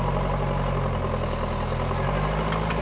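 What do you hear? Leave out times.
Diesel engine of a JCB backhoe loader running steadily while its backhoe arm digs and lifts a bucket of earth.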